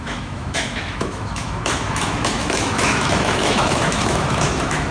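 Audience applauding: a crowd of hand claps that starts about a second in, fills out, then thins near the end.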